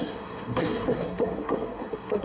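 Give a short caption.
ZY-510B automatic steel rule bending machine working a strip of blade steel. Its drive runs with a steady, fast mechanical chatter, broken every so often by groups of about four sharp metallic clacks.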